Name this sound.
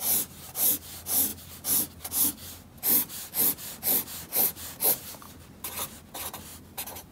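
pen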